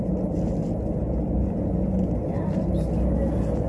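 Steady low rumble of an elevator car travelling in a deep shaft, heard from inside the car.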